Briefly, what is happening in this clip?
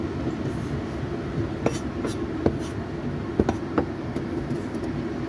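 Steel cleaver tapping and scraping on a wooden chopping board and clinking against a bowl as chopped preserved mustard greens are pushed into it.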